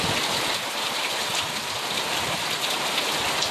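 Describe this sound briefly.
Heavy rain falling steadily on cars and pavement in a thunderstorm.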